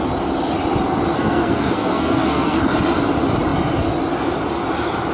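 Boeing 737-800 freighter's CFM56-7B turbofan engines running at low taxi power, a steady jet engine noise heard from a distance.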